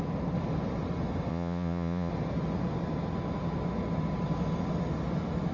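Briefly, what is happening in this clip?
Perkins diesel engine of a Vögele Super 1800-2 asphalt paver running steadily at a constant speed, with a thin steady whine over it.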